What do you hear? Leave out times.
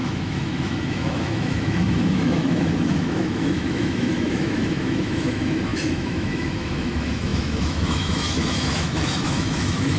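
Cars of a loaded coal train rolling past steadily: a continuous rumble and clatter of steel wheels on the rails.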